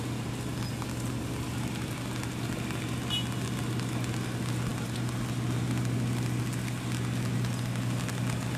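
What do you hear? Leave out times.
Passenger ship's engines running with a steady low hum as the vessel passes close by, with a noisy hiss over it.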